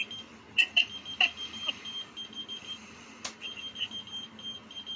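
A thin high-pitched tone sounding on and off, with a few sharp clicks about a second in and one more past the middle.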